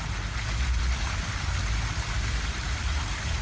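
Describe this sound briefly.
Small rock-garden waterfall running steadily over stones, an even hiss of flowing water, over a low, uneven rumble.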